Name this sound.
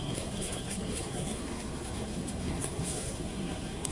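rooster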